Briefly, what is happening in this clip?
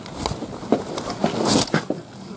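Handling and movement noise.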